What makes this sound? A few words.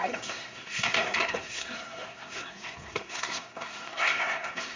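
clatter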